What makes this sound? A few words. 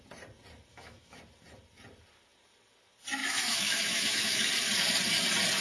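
running water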